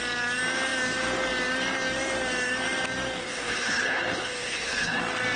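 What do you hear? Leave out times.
Radio-controlled model helicopter flying, its motor and rotor giving a steady whine whose pitch wavers up and down as the throttle changes.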